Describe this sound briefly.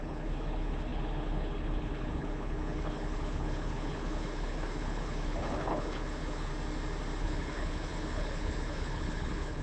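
Heavy diesel engine of a Peterbilt 389X rotator wrecker running steadily while the rotator's hydraulics lift a trailer.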